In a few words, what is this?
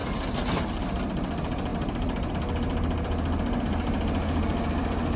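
dumping soil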